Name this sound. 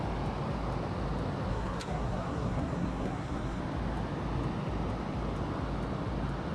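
background noise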